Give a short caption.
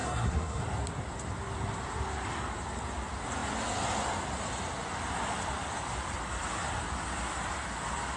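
Road traffic.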